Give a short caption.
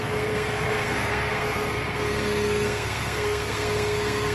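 Caterpillar 336E hydraulic excavator running under digging load.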